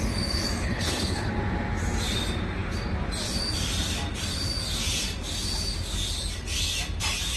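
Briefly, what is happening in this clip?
Shalimar Express passenger coaches running, heard from an open coach doorway: a steady rumble of wheels on the track.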